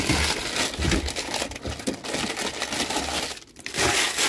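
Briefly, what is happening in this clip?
Clear plastic wrapping being crumpled and pulled off a new stainless steel gas hob.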